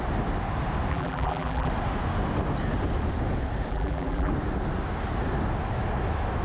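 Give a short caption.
Steady rush of wind and road noise from a road bike ridden at speed, with car traffic passing alongside on the road.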